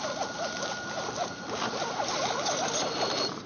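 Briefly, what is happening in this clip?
Scale RC 4x4 truck driving over dirt and dry leaves while towing a log trailer: a thin steady electric-motor whine over the crackle and crunch of the tyres.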